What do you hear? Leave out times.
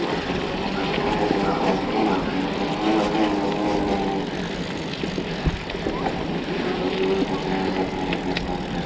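Mountain bike rolling over a dirt trail: a steady hum that rises and falls in pitch with the bike's speed, with rolling noise and wind on the microphone.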